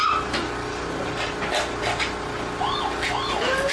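A young child's high-pitched squeal, falling in pitch, right at the start, then softer wavering baby vocal sounds near the end, with a couple of light knocks from toys in between.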